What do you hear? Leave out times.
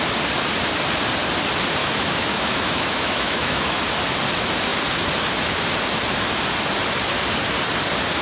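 Steady, even rush of white water cascading into a rocky plunge pool.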